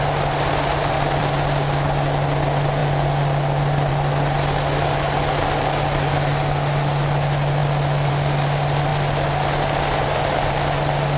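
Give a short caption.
Short Skyvan's twin turboprop engines and propellers droning steadily, heard from inside the cockpit during the steep descent after the skydivers' exit.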